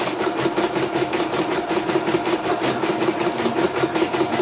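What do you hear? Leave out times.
YOKO portable computerized embroidery machine stitching a design: a rapid, even run of needle strokes over the steady hum of its drive. A faint tone beneath it steps in pitch a few times.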